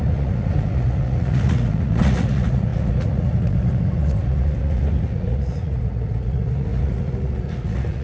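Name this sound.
bus engine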